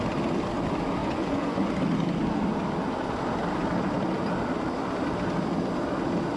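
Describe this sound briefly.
Steady rumble of a 7.5-inch gauge miniature train running along its track, heard from aboard the moving train.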